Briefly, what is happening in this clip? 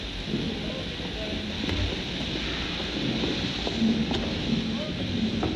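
Steam locomotive blowing off steam, a steady hiss under a crowd's murmur.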